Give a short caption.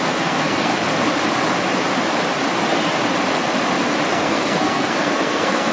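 Mountain stream water rushing over rocks in a small cascade, a steady, even sound of churning water.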